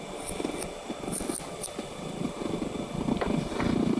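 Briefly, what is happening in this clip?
Domestic cat purring faintly while its belly is stroked.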